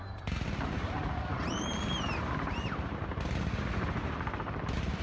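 Fireworks from a skyscraper display going off in a dense, rapid volley of bangs and crackling pops. About two seconds in, a brief high whistling tone rises and falls over the crackle.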